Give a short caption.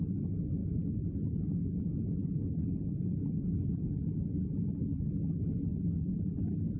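Jet airliner at takeoff power heard from inside the passenger cabin: a loud, steady, low rumble of engine and airflow noise that stays even through the takeoff roll and climb.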